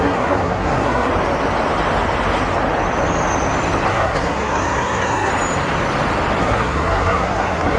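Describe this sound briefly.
Steady traffic noise from a busy city avenue: buses and cars running by.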